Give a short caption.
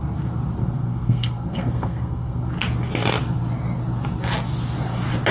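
Lipstick tips dragged and dabbed across foamy slime: scattered soft clicks, crackles and scratches over a steady low hum.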